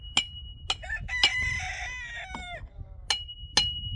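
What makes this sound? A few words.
hammering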